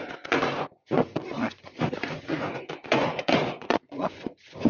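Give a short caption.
Rubber mallet knocking notched pine boards together into interlocking slot joints: a series of irregular wooden thunks.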